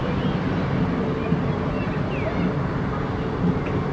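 Steady low engine hum over a dense background murmur, with a few faint, short high chirps.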